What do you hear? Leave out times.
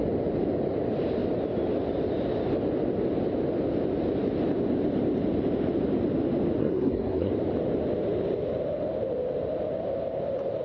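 Paratrike's engine and pusher propeller running steadily in flight, a loud droning whir.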